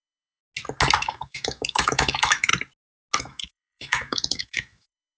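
Typing on a computer keyboard: three quick runs of keystrokes entering a line of code, with short pauses between them.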